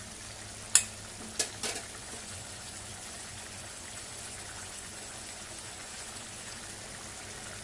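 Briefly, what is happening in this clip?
Fish-head curry bubbling at a boil on high flame in a metal kadai.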